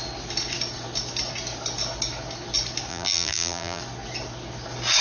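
A run of light clicks and clinks from small hard objects being handled, with sharper knocks twice near the middle and one near the end.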